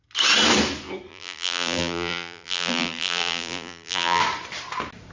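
Impact wrench hammering in a series of bursts of about a second each, spinning the 16 mm top nut off the damper shaft of a Mk7 GTI's stock front strut.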